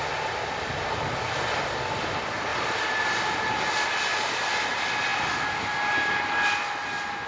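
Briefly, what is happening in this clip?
Embraer E195 airliner's turbofan engines spooling up to takeoff thrust.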